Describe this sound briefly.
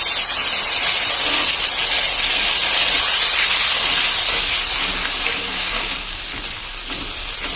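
Spice paste of onion, garlic, tomato and chilli sizzling in oil in a wok just after a splash of water, being fried down until the oil separates.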